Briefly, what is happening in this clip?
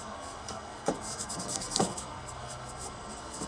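A hammer tapping glued stick legs into drilled holes (mortises) in a log body.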